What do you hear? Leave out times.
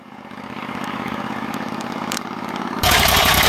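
Moto Guzzi transverse V-twin motorcycle revving and pulling away, its engine pitch rising as it accelerates.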